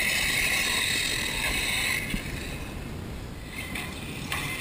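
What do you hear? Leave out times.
Radio-controlled car's motor and drivetrain whining as it drives over dirt, swelling and fading as it speeds up and slows, with a few sharp knocks.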